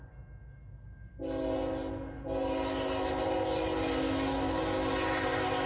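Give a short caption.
Lead Canadian National freight locomotive's multi-note air horn sounding for a road crossing.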